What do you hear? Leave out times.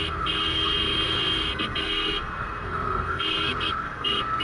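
Motorcycle electric horn honked over and over, a dozen or more short and longer blasts at irregular spacing, over steady wind and engine noise from the moving bike.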